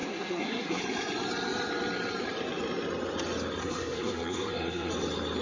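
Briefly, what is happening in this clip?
Scale RC hydraulic excavator, a long-reach CAT model, with its hydraulic pump running steadily as it works.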